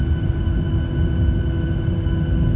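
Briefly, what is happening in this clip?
Cabin noise of a Boeing 737-800 taxiing on its CFM56 engines: a steady engine hum with several fixed tones over a heavy low rumble from rolling on the taxiway, with a few light bumps.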